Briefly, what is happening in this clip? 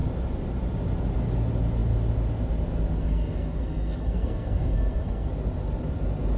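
Engine and road noise of a 1-ton refrigerated box truck cruising, heard steadily from inside the cab.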